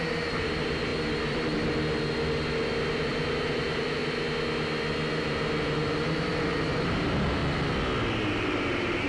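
Syma X5C quadcopter's four small brushed motors and propellers whining steadily, heard up close from the drone's own onboard camera. About seven and a half seconds in, the pitch dips and climbs back as the throttle changes.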